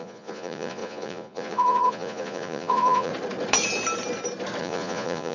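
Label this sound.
dog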